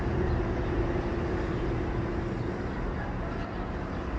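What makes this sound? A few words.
background rumble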